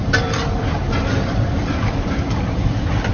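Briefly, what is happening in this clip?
A metal ladle scraping and knocking against a large metal handi as chicken is stirred in yogurt masala, a few separate scrapes and clinks over a steady low rumble from the kitchen range.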